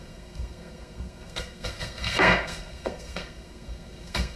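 Knife cutting an onion on a cutting board: a few separate knocks of the blade against the board, the loudest about halfway through.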